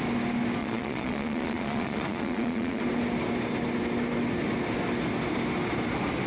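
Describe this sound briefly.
Constant loud machinery din in the engine room of a dual-fuel diesel-electric LNG carrier, with a low hum that swells and fades.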